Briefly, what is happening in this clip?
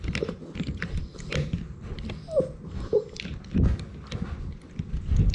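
Labrador Retriever puppies mouthing and chewing at a GoPro, with many irregular close clicks and knocks against the camera.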